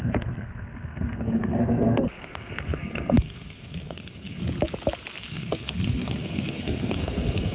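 Heavy rain pouring down steadily, with many scattered sharp taps of drops striking close by.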